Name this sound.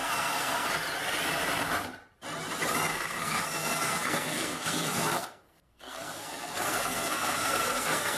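drill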